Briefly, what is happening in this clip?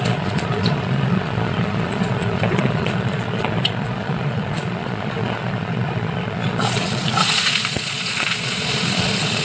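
Diced pumpkin frying in hot oil in a pan.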